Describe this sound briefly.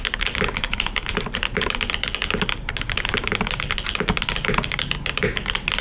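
Continuous fast typing on a MODE Eighty mechanical keyboard with lubed Lil' Tykes switches, an aluminium plate and GMK keycaps: a steady, dense stream of keystroke clacks that never pauses.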